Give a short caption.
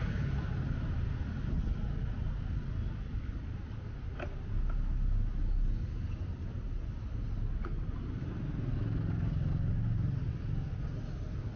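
Urban street traffic: car and motorbike engines running.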